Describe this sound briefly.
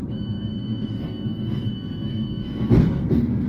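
Electric commuter train at a station.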